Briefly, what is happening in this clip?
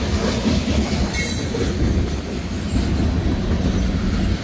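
Freight cars of a mixed freight train (covered hoppers and tank cars) rolling past: a steady rumble of steel wheels on the rails with clickety-clack, and a few sharp clicks scattered through it.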